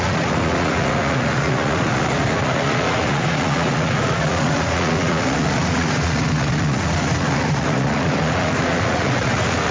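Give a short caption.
Figure-eight race cars' engines running at speed, loud and unbroken, their pitch rising and falling throughout.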